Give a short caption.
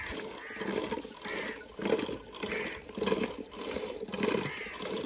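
Curd being churned for butter in a clay pot with a wooden churning stick spun by a rope pulled back and forth.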